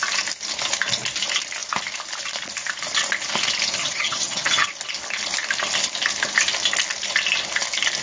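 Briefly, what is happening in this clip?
Battered oysters deep-frying in hot oil: a steady, dense crackling sizzle.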